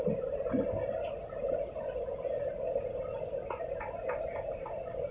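Metal tongs clicking and scraping against a steel serving tray and steel plates as pieces of fried chicken are picked up: scattered light clicks over a steady hum.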